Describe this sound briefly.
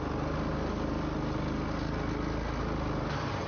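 Small 212cc 6.5 hp single-cylinder petrol engine driving a surface-drive propeller, running steadily under load as it pushes a small aluminium boat up a shallow creek.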